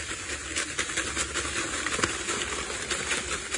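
Green leaves rustling and crackling as a bunch of leafy twigs is gripped and shaken by hand over a plastic bucket: a steady hiss full of small crackles.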